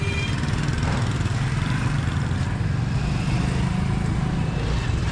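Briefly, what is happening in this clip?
Busy market street ambience: a steady low rumble of motorcycle and traffic engines under general street noise.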